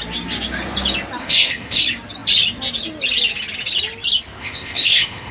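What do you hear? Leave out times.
Caged pet birds chirping.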